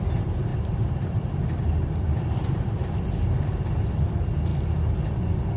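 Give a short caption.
Train running at speed, heard from inside the carriage: a steady low rumble of wheels on the rails, with a few faint short clicks scattered through it.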